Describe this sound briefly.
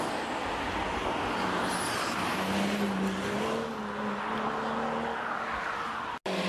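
Hillclimb competition cars driven hard up the course. One car's engine runs at high revs, its note edging upward as it climbs.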